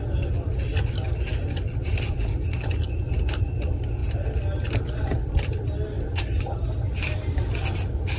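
3D-printed plastic nautilus gears turned by hand, their teeth meshing with a run of irregular small clicks and ticks and some light rubbing of plastic.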